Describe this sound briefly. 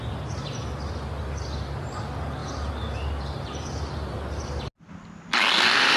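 Angle grinder running and grinding steel on a broken tiller's tine mounting plate, preparing it for welding.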